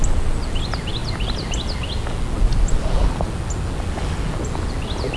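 Small birds chirping in many quick, high, downward-sliding notes, over a low, uneven rumble.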